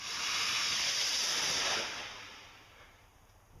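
Homemade gunpowder rocket motor igniting and burning with a hiss that builds over the first second, holds, then fades over about a second as the rocket flies off.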